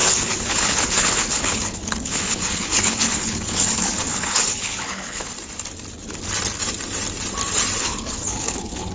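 A plastic food-handling glove crinkling and rustling as pieces of cooked, spiced intestine are picked from a steel plate and pushed onto a bamboo skewer, with small clinks against the plate.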